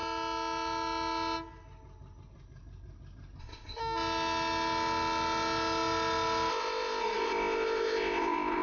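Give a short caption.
WDG-3A diesel locomotive sounding its horn: a short blast.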